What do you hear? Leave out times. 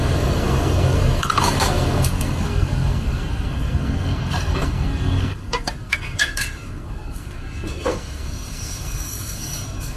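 Metal ladle stirring a wok of broth thickened with tapioca starch, clinking against the wok and bowl a few times, over a steady low rumble.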